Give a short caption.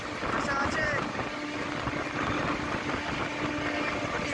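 Running noise of an EMU local train at speed, heard from its open doorway: wheels on the rails and rushing wind, with a steady hum that fades out for a while and returns. Passengers' voices call out at times over it.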